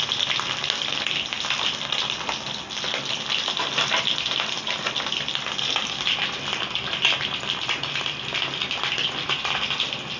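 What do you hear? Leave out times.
Small whole tinapa fish frying in shallow hot oil in a wok: a steady sizzle with many small pops and crackles throughout.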